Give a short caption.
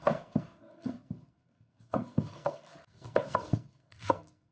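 Knife chopping cabbage on a wooden cutting board.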